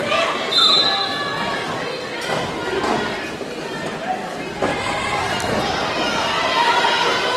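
Roller derby play echoing in a sports hall: skates rolling and thudding on the wooden floor amid the voices of players and spectators. A short high referee's whistle sounds about half a second in.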